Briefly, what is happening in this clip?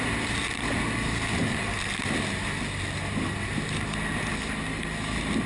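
Wind buffeting the microphone of an action camera on an inflatable boat, with choppy water splashing around the hull and a low steady motor hum underneath.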